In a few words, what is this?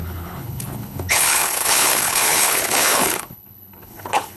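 ratchet wrench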